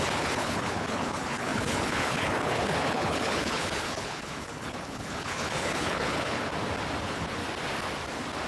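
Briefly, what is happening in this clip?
Sea waves breaking and washing up a sandy beach.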